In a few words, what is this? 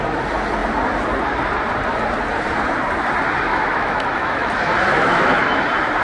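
traffic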